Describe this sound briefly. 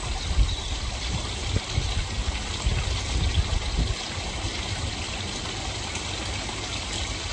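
Water trickling and splashing steadily from a small rock waterfall into a garden koi pond.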